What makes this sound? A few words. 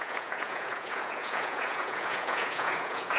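crowd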